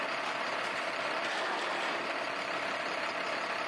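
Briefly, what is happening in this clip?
Heavy equipment engine running steadily.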